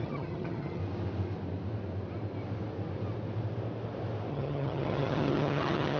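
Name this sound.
race cars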